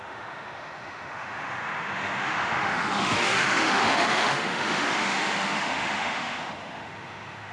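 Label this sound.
vehicle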